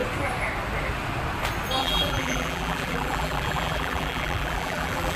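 Busy street traffic: a steady din of auto-rickshaw, motorcycle and car engines, with horns tooting briefly near the start and again between one and a half and two and a half seconds in.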